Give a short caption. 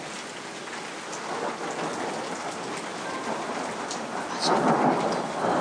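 Rain falling steadily during a thunderstorm, with thunder rumbling again and again over it.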